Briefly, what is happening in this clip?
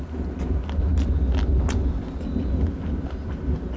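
Close-miked chewing of Korean soy fried chicken, with many sharp wet clicks and crunches throughout.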